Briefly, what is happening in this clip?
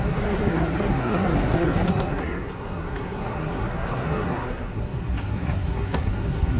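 Steady hum of a parked Boeing 757-200's cabin and jet bridge: air and machinery noise with a steady low tone, changing abruptly a few times, with a few light clicks.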